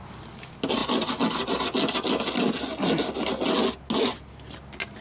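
Scraping, rubbing noise lasting about three seconds, followed by a short second scrape.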